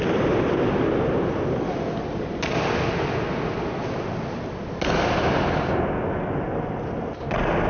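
Honour guard's boots striking the stone floor in a slow ceremonial march step, the guards in unison: four sharp strikes about two and a half seconds apart, each echoing around the hall, over a steady murmur of room noise.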